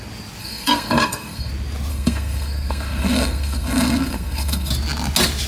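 Small metal clinks and taps of camp gear: a metal mug and coffee things handled on a perforated aluminium camp table. A few at about a half and one and a half seconds in, and one sharp, louder click near the end, over a faint, steady, high insect trill.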